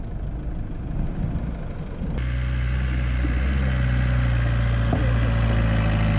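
Isuzu V-Cross pickup's engine running steadily as a low hum. It turns suddenly fuller and clearer a little over two seconds in. There is a single sharp click about five seconds in.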